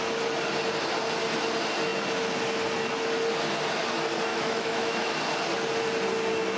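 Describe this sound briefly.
Sebo X1.1 upright vacuum cleaner, fitted with a new brushroll, switched on and running on carpet. The motor spins up to a steady high whine with airflow hiss.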